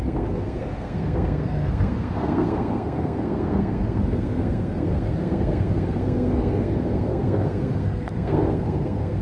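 Dubai Fountain's water jets shooting up and crashing down into the lake in a steady, heavy rushing noise, heard from a boat close by, with wind buffeting the microphone.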